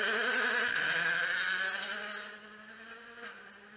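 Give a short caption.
A 2017 World Rally Car, with a 1.6-litre turbocharged four-cylinder engine, at full speed on a gravel stage.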